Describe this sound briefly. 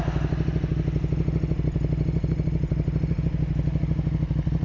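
Motorcycle engine idling steadily in neutral, with an even, fast pulse.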